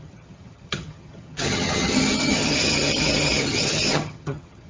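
Cordless drill, set on its clutch setting, driving a self-tapping screw into a steel mounting bracket. The motor runs steadily for about two and a half seconds, changes pitch just before it stops, and there is a click before and after the run.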